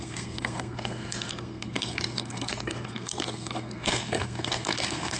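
Clear plastic packaging bag crinkling and rustling in the hands as a portable cassette player is worked out of it, with irregular sharp crackles throughout.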